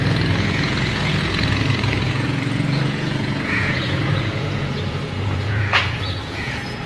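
Outdoor ambience with a low engine hum running throughout, a few crow caws, and one sharp knock about five and a half seconds in.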